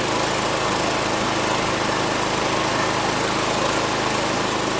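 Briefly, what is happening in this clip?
Small four-stroke overhead-valve engine of a 2000 Scotts (John Deere-built) walk-behind mower running at a steady speed after a hard start; the owner says it doesn't sound bad.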